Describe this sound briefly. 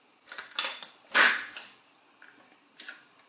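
Hard plastic toy building blocks clicking and clattering as pieces are handled and pressed together.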